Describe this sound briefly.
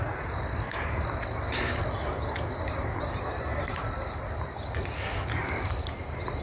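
Insects chirping in a steady, faint pulsing rhythm, over a low rumble and scattered short clicks of footsteps.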